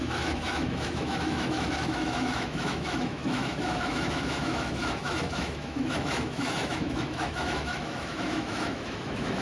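Cider mill's apple grinder and its belt drive running steadily with a rough, clattering noise, grinding apples into pulp that feeds down the chute.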